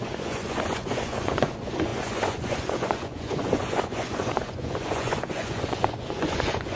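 Water washing along the hull of a kayak moving slowly across calm water: a steady hiss with small irregular splashes and ticks, and wind buffeting the microphone.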